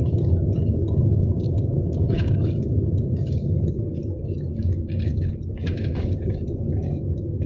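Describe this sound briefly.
Steady low road and engine rumble inside a moving car's cabin on a toll-road ramp.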